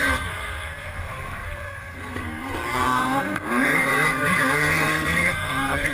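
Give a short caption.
Yamaha YZ125 two-stroke dirt bike engine being ridden hard.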